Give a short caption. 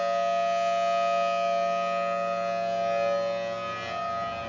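Federal Signal Thunderbolt outdoor warning siren sounding a steady alert tone, its level slowly swelling and fading as the horn rotates. This is the 2-minute Alert signal of a weekly siren test.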